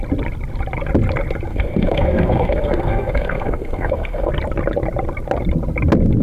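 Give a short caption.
Muffled sloshing and gurgling of water heard through a camera held underwater, a dense low rumble with a few sharp knocks.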